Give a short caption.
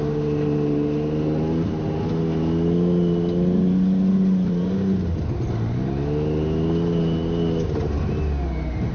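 Side-by-side UTV engine running hard, its revs dipping and climbing again several times as the throttle comes off and back on, with a fainter whine that rises and falls with engine speed.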